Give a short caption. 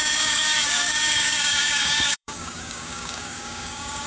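Electric drive motors and plastic gearboxes of a toy RC bulldozer whining steadily as it runs.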